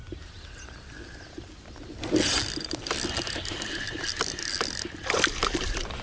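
Spinning reel being cranked hard on a hooked bass, its gears and drag making a rapid clicking clatter that starts about two seconds in.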